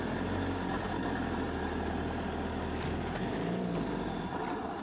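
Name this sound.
vehicle engine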